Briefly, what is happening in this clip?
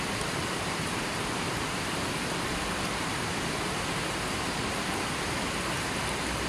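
River water flowing over rocks in a steady, even rush.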